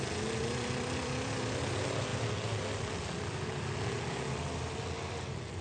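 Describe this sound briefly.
Several demolition derby cars' engines revving together, their pitches rising and falling unevenly as the drivers push into the pile of cars.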